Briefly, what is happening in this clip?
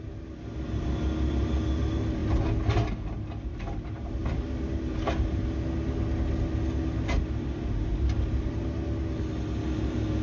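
Volvo ECR88D mini excavator's diesel engine running steadily under load while it digs, with repeated sharp knocks and clanks from the bucket and arm working the ground.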